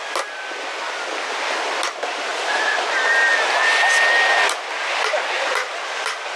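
Hammer striking a chisel driven into a wooden board: about seven sharp taps, spaced out at first, then about two a second near the end.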